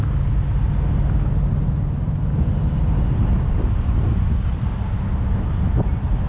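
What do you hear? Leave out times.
Semi-truck diesel engines running across a truck stop lot: a steady low rumble.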